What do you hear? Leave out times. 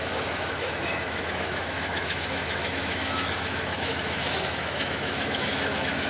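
A freight cut of covered hopper cars rolls past with steady wheel-on-rail noise, shoved by two Canadian Pacific GE diesel locomotives.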